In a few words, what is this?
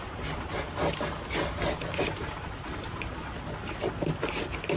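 pencil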